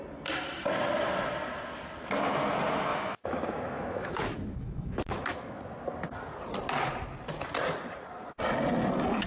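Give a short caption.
Skateboard wheels rolling on concrete and wooden boards, broken again and again by sharp clacks of the board popping and landing on tricks. The sound breaks off abruptly a few times where one skate clip cuts to the next.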